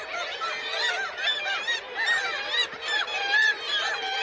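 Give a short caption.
Black-legged kittiwakes calling at a cliff nesting colony: many short calls overlapping one another.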